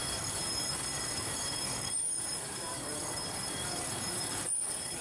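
Fire truck pump running and its roof water cannon spraying a jet: a steady rushing hiss with a high whine over it, dipping briefly twice.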